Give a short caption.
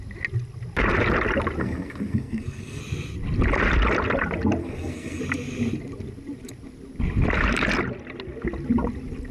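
A scuba diver breathing underwater.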